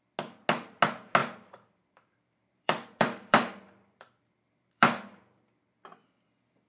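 Brass-headed hammer tapping a steel pin punch to drive the roll pin that holds the AR gas tube in its gas block. A quick run of four taps, then three more, then a single tap about five seconds in, each with a short metallic ring.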